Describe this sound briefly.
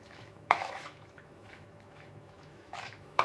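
Metal spoon stirring cubes of raw chicken in a yogurt and spice marinade, knocking and scraping against a plastic bowl in irregular strokes.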